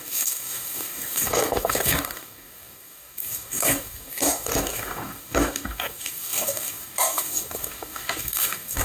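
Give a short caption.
Clear slime handled in a plastic tub and pulled out of it: irregular sticky squelches, crackles and small pops, mixed with plastic clicks and knocks as the tub and lid are handled.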